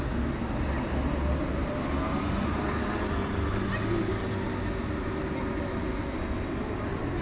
Tunnel, Zoetermeer
Traffic noise under tunnel